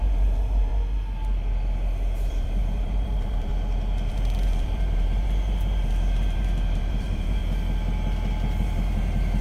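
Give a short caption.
An EMD GP40 diesel locomotive's two-stroke engine running with a steady, pulsing rumble as the locomotive creeps along slowly.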